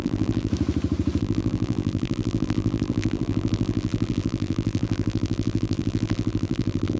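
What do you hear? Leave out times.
Single-cylinder dirt bike engine running as it is ridden, its note rising and falling with the throttle.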